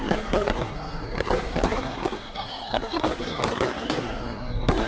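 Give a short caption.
Fireworks display: a dense, continuous run of bangs and crackling from aerial shells bursting overhead.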